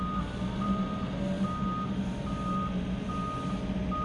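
Compact excavator's warning alarm beeping at a steady pace, about one beep every 0.8 seconds, over the steady hum of its diesel engine.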